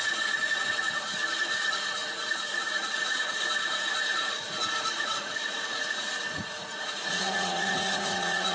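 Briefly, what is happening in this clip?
Bandsaw running and cutting a curve through a thick block of wood, a steady machine whine from the blade and motor.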